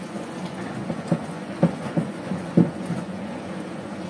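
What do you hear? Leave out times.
Sweet potato leaves and sardines stir-frying in a frying pan: a steady sizzle over a low hum.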